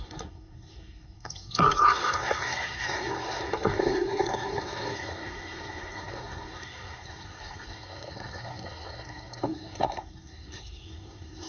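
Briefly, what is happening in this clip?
Glassware being handled.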